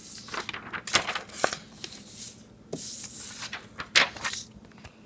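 Rustling and scraping from handling, with a few sharp knocks and taps, the loudest about four seconds in.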